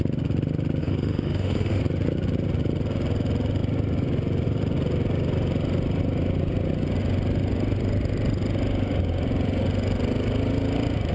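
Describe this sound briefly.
Engine of a 650 cc single-cylinder four-stroke dual-sport motorcycle running while riding, its pitch rising and falling with the throttle.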